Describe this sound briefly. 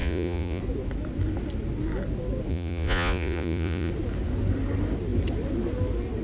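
A few short sharp clicks.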